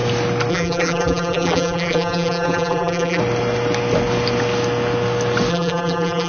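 Hydroxy electrolysis rig running on boost: a steady electrical hum from its power supply under a faint crackling fizz, with scattered small ticks.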